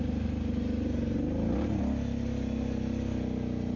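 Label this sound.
ATV engine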